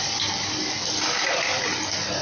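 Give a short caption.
Hot oil sizzling steadily in a frying pan while a metal slotted spoon lifts out deep-fried bread-and-potato balls, with scattered sharp clicks of the spoon against the pan.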